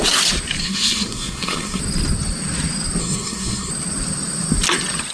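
A quick swish of a fishing rod being swung out over the water near the start, over a steady high-pitched insect drone. A single sharp click about four and a half seconds in.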